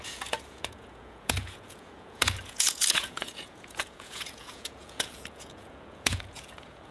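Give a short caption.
Tent being pitched: irregular clicks, knocks and light thuds of poles and gear being handled, a few with a brief metallic ping.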